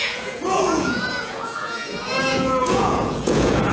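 A wrestler's body landing on the wrestling ring's canvas: one heavy thud near the end, among the chatter and shouts of a crowd that includes children.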